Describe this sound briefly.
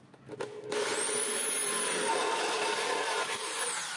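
Electric drill running.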